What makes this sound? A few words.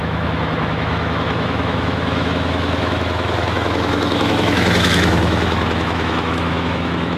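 truck engine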